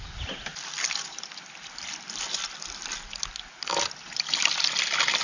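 Hand squeezing and kneading freshly grated coconut with water in a steel bowl to make coconut milk: irregular wet squelching and rustling, louder in the second half.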